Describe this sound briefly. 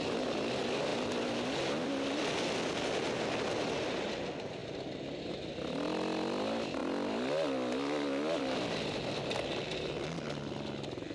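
KTM 450 SX-F motocross bike's single-cylinder four-stroke engine heard from on board, revving up and down as the rider works the throttle and shifts through the gears on a dirt track.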